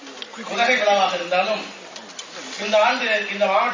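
A man giving a speech in Tamil into a microphone in a hall, with a short pause about halfway through.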